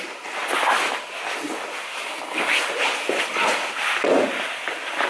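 Two grapplers in gis moving on foam mats: fabric rustling and bare feet and bodies shifting on the mat, with one sharp thump near the end as a body hits the mat.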